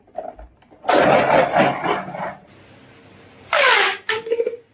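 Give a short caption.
Marbles rattling and rolling inside a clear plastic bottle toy car as it is handled and tipped, in several loud bursts with scattered clicks between them.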